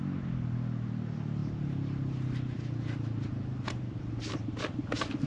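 A steady low rumble, like a distant engine. From about three and a half seconds in, crunching footsteps on wood-chip mulch start.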